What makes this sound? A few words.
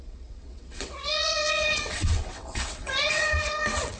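cat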